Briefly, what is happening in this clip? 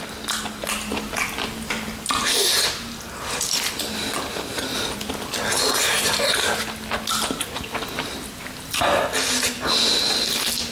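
Wet chewing and lip-smacking of a person eating spicy bone-in mutton with his hands: irregular runs of sticky clicks and squelches.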